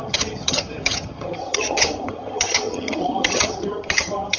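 Vegetable peeler scraping strips of skin off a sweet potato: quick, irregular rasping strokes, about two to three a second.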